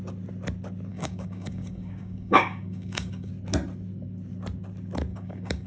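A metal blade cutting through a baked, cornmeal-crusted zucchini flatbread in its pan: a string of sharp clicks and crunches, about two a second, with one louder scrape about two and a half seconds in.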